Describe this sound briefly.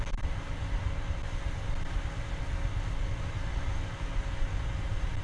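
Motor scooter riding at steady speed: its small engine running under heavy wind rumble on the microphone.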